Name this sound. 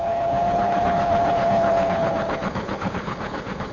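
steam train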